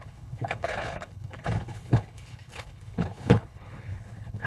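Light handling noises of craft supplies: a short rustle about a second in, then several scattered light taps and clicks.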